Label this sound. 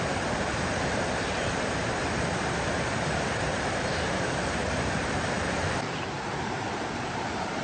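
river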